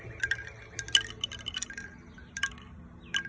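Bamboo wind chime, its tubes and clapper knocking together in a scattering of short clacks at irregular intervals, each with a brief ringing tone.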